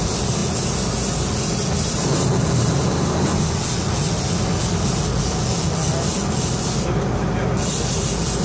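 Steady low rumble of a sport-fishing boat's engines under a constant hiss of wind and churning water; the high hiss dips briefly about seven seconds in.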